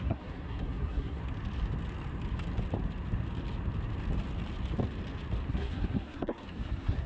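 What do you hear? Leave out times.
Strong gusty wind blowing across the microphone.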